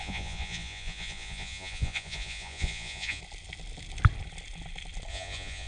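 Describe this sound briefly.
Underwater sound picked up by a camera in its housing on a reef at night: a low wash of water with scattered small clicks and crackles.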